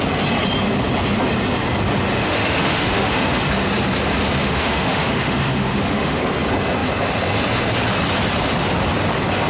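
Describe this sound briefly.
Autorack freight cars rolling past close by: the steady rumble and clatter of steel wheels on jointed rail, with a thin high wheel squeal running under it.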